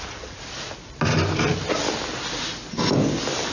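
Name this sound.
cloth wiping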